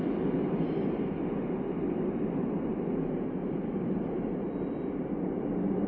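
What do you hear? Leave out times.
Steady running noise of a Seoul Subway Line 7 train at the platform, heard through closed platform screen doors.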